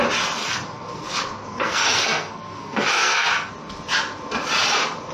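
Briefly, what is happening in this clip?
Steel drywall knife scraping mud off the edge of a metal mud pan and spreading quick-set hot mud into the seams of a drywall patch.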